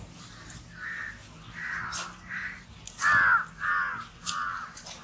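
Crows cawing over and over, a short harsh call about every half second, the loudest a little past three seconds in.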